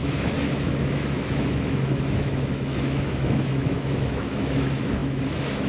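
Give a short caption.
Outboard motor driving an Xpress X21 Pro bass boat across choppy water, with wind buffeting the microphone.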